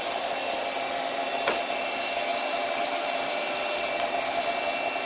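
CNC lathe idling with its spindle stopped: a steady machine hum with constant whining tones. A rasping hiss rises between about two and four and a half seconds in, and there is a single click about one and a half seconds in.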